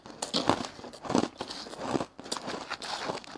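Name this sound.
ice chewing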